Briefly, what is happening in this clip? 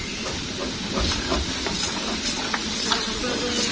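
Fresh green beans snapped and stringed by hand.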